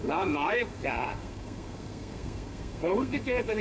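A man speaking Telugu in two short phrases with a pause between, over a steady background hiss.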